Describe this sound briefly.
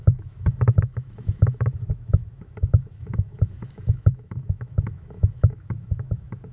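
Water slapping against a plastic kayak hull as it moves under way through light chop: rapid, irregular thumps over a steady splashing.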